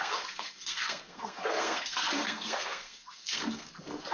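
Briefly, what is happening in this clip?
Someone wading through shallow water in a mine tunnel.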